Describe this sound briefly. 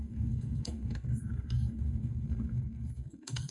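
A few sharp clicks from a computer mouse and keyboard over a steady low hum.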